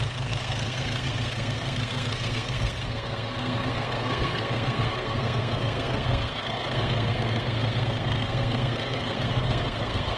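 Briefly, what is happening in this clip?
Alfa Romeo Giulia Super's four-cylinder Nord engine idling steadily.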